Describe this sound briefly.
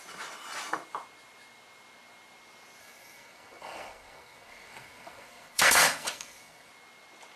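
Pneumatic nailer firing nails through a thin luan drawer bottom into the drawer's sides.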